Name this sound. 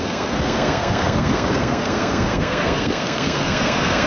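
surf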